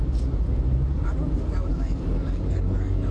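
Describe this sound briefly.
Steady road and engine noise inside a car cruising on a highway, with a voice coming through faintly at times.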